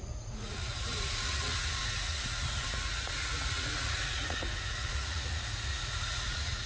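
Steady outdoor hiss that starts abruptly about half a second in and carries on over a low rumble, with a few faint clicks.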